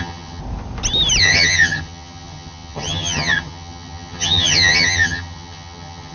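A young deer fawn bleating: four high, wavering cries that each rise and then fall, the longer ones lasting about a second, with short pauses between them.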